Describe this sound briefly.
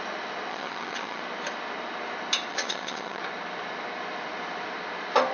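Wrench clinking now and then on a fitting of a steel diesel tank, eight or so short sharp clicks spread through, over a steady mechanical hum.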